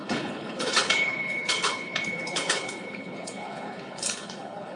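Gym clatter: metal weights and cable-machine parts clinking and clanking several times, with a thin high steady tone lasting about a second and a half starting about a second in.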